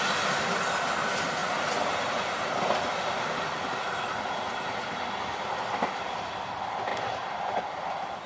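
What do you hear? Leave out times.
Diesel-hauled express passenger train passing through at speed.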